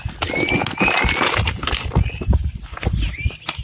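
Hands scooping and dropping compost and potting soil into a plastic tote: soft, irregular rustles and light knocks. A few short, high bird chirps come through in the first second.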